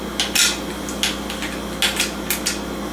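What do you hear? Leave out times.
Metal parts of a Benelli Argo E Pro rifle clicking and clinking as the barrel and bolt assembly is worked onto the receiver. The clicks are irregular and scattered.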